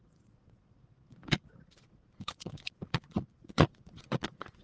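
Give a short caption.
Handling noise from working on a battery pack on a workbench.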